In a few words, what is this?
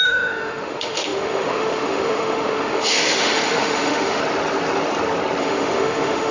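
frying eggs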